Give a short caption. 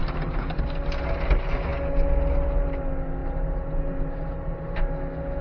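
Skid steer running under load, its engine rumbling under a steady hydraulic whine, while the grapple scrapes along the ground and picks up old wire mink cages, with metal clattering and knocking several times.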